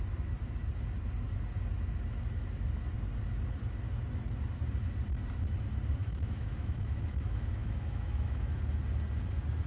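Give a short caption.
Bus moving along the road, heard from inside its driver's cabin.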